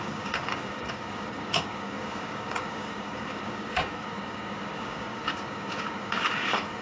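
Scattered sharp clicks and taps of the control knobs being pulled off the front panel of a Rupert Neve Portico 5042 and handled. Two louder clicks come about one and a half and three and a half seconds in, and a quick run of small ones near the end.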